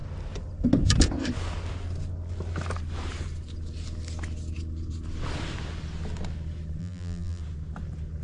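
Electric kayak motor running with a steady low hum, its pitch shifting slightly about halfway through. A few loud knocks against the kayak about half a second in.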